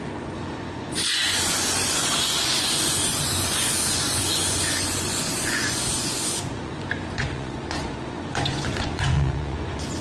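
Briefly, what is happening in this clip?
Spray can with a red straw nozzle hissing in five bursts.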